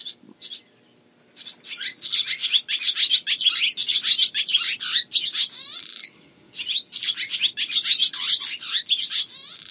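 Barn swallow singing: a few chips, then a long run of bubbly chips and warbles in two phrases, broken by a short pause about five and a half seconds in.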